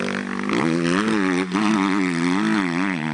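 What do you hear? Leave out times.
Suzuki RM-Z 250 single-cylinder four-stroke motocross bike being ridden on a dirt track, its engine pitch rising and falling with the throttle through the gears.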